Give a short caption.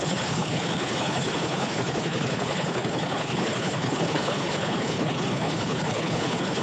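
Boeing CH-47F Chinook tandem-rotor helicopter hovering low over water, a loud, steady roar of its twin turboshaft engines and rotors, with the downwash driving spray across the water's surface.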